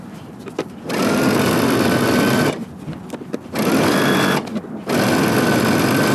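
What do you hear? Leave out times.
Computerized home sewing machine stitching a seam in knit fabric.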